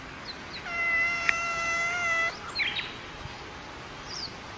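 Domestic cat giving one long, steady-pitched yowl of about a second and a half, a defensive warning at a snake it is facing.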